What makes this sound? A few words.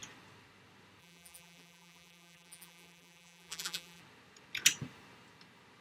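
mouse and keyboard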